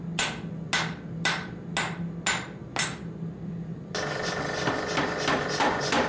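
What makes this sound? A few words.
power hammer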